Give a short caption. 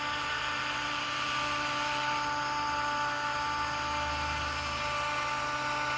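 500-size radio-controlled BO-105 scale helicopter with a four-blade main rotor in flight.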